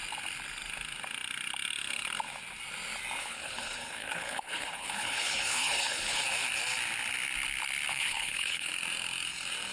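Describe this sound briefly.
Motocross bike engine heard close up from the rider's helmet camera, revving up and down continuously as the throttle opens and closes through the corners and straights.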